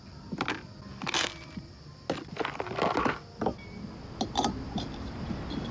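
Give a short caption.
Handling noises: a scattered run of irregular clicks, cracks and short crunchy rustles, over a faint steady high hum.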